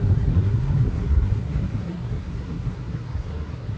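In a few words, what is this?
vehicle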